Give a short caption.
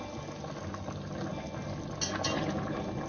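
Sugar syrup with rasgullas in it, bubbling at a steady boil in a stainless steel pot.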